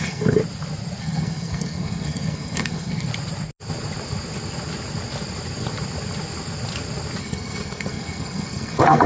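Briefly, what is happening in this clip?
Wooden logs knocking and clattering as firewood is set down and stacked, about eight separate knocks spread through.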